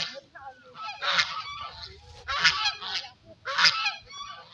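Domestic geese honking off-screen: a series of about six harsh, nasal honks roughly once a second, with fainter calls between them.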